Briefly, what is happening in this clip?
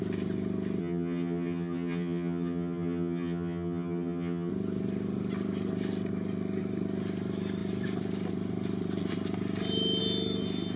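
Steady low engine drone throughout.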